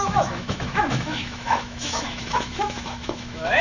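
A handler's brief spoken cues and calls to a dog running an agility course, with a few short knocks and a rising call near the end, over a steady low electrical hum.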